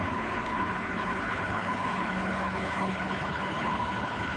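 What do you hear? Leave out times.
Class 66 diesel-electric locomotive's two-stroke V12 diesel engine running as it hauls a freight train through the station.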